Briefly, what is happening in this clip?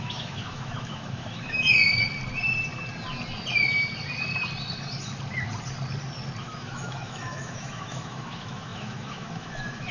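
Steady trickling, running water.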